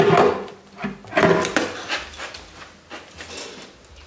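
Aluminium charger/DC junction box housing of a Nissan Leaf being worked free and lifted straight up off the inverter and its alignment pins. There are several loud metal clunks and scrapes, the biggest about half a second and one and a half seconds in, with lighter knocks after.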